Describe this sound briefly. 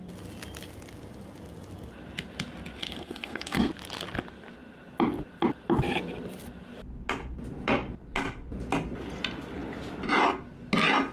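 A spoon clinking, tapping and scraping on a black plate as spices are stirred into a red masala paste: sharp clicks and scrapes.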